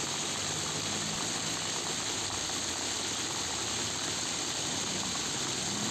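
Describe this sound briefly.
Waterfall: water pouring down a rock face in thin streams and splashing onto the rocks below, a steady even hiss.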